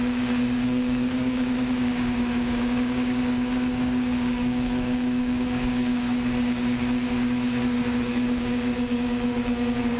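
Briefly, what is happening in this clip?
Multirotor camera drone's motors and propellers whining steadily in flight.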